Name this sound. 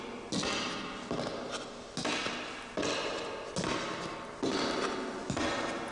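drum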